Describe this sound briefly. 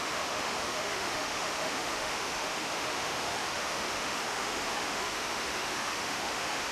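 Heavy water of the Iguazu Falls cascades falling and churning.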